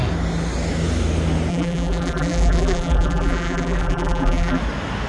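A motor vehicle's engine running close by: a steady low rumble that grows a little louder through the middle and eases slightly near the end.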